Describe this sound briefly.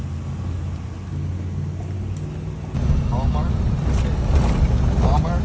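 Vehicle engine running, in short clips cut together.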